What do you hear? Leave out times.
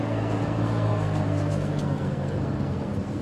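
Indistinct voices over the steady low hum of a running motor vehicle.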